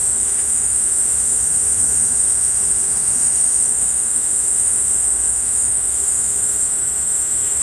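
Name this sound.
insects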